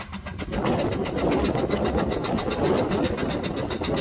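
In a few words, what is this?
tractor engine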